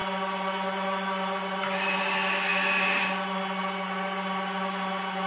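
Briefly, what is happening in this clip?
Twin electric ducted fans of an RC Cessna Citation jet model running with a steady, many-toned whine.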